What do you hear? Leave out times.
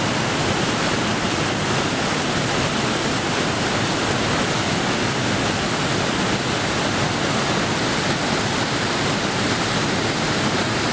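Steady rush of white water tumbling over rocks in a rocky forest stream.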